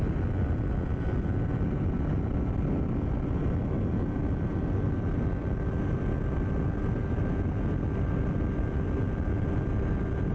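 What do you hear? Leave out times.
Yamaha MT-03 parallel-twin engine with an aftermarket Paolucci exhaust, held at high revs under full throttle near top speed, under heavy wind rush on the microphone.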